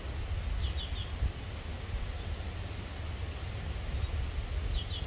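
Birds chirping over a steady low outdoor rumble: three quick chirps about half a second in, a single higher whistled note about two and a half seconds in, and another run of three quick chirps near the end.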